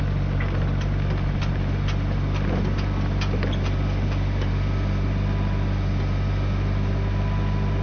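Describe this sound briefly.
An engine running at a steady speed.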